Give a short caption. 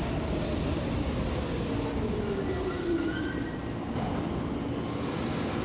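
New York subway trains running through an underground station as an R179 C train pulls in and brakes to a stop.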